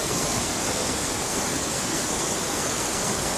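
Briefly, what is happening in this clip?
Loud, steady rush of a tall mountain waterfall and the torrent below it crashing over boulders.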